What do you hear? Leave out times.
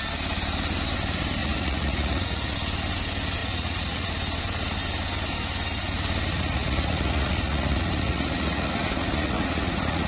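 Homemade band sawmill running steadily as its blade rips lengthwise through a long log slab.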